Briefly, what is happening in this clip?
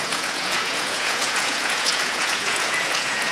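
Audience applauding, a crowd of hands clapping steadily.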